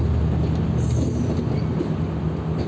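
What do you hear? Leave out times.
Diesel passenger train pulling out along the platform. A steady low engine drone runs under the rumble and clatter of its carriages' wheels on the rails.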